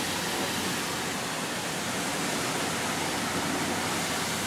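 In-bay automatic car wash running: a steady rushing noise at an even level.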